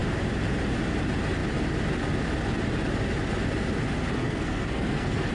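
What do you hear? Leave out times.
Helicopter engine and rotor noise heard from inside the cabin in flight: a loud, steady drone.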